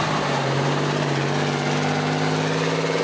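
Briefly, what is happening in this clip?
1965 White Freightliner cabover's straight-piped Cummins NHC-250 inline-six diesel under way, heard from the cab: the engine note climbs, falls sharply and climbs again several times as the truck works through its gears.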